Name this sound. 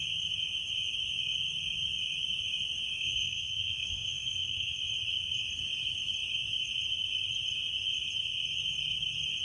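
crickets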